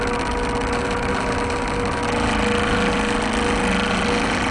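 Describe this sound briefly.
The motor of a radio-controlled model boat running steadily, picked up by the onboard camera, with a constant thin whine.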